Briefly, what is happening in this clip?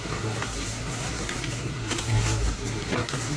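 Hands tossing cut okra coated in gram flour and spices in a stainless-steel bowl: faint soft rustling with a few light clicks of the pieces against the bowl, over a low steady hum.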